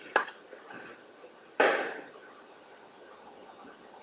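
Audio from the talent-show video playing in the background: two sharp knocks near the start, then a louder, short noisy burst about two seconds in that dies away within half a second.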